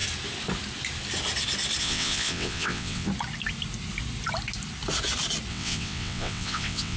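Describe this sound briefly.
Wet wooden offcuts being scrubbed by hand in a plastic tub of water: rubbing and swishing with small drips and splashes, in a few busier spells.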